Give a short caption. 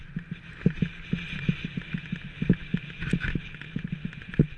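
Rockrider 520S mountain bike rolling downhill over a loose gravel track: steady tyre noise with the bike rattling over bumps in many small knocks.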